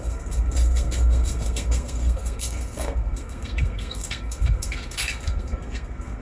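Scattered small clicks and scrapes of a wristwatch being handled, over a low handling rumble.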